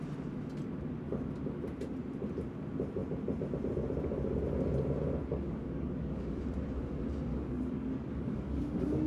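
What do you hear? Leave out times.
Kintetsu electric train pulling away and speeding up.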